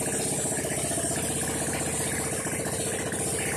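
Yerf-Dog go-kart's small single-cylinder engine idling steadily, with an even, rapid firing beat.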